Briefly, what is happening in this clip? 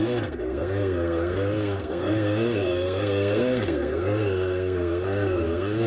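Two-stroke dirt bike engines revving hard and unevenly, the pitch rising and falling over and over as the bikes fight for grip on a slick, muddy hill climb.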